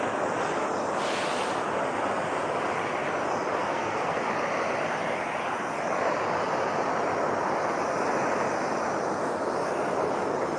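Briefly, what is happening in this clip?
Handheld gas torch burning steadily with a rushing flame, played over freshly poured epoxy to bring out its veins and pop surface bubbles.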